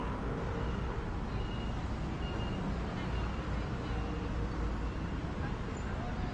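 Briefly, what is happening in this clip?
Busy city street traffic: a steady rumble of passing cars and scooters.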